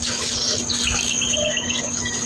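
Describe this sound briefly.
Insects trilling in a steady, continuous high pitch, with faint scattered chirps and a few soft low thumps.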